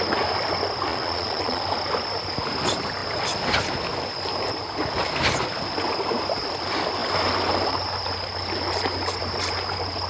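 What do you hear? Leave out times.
Small sea waves washing against the rocks of the shore in a steady wash of water, with a few short faint clicks.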